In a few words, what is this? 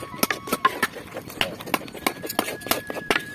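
spatula on pot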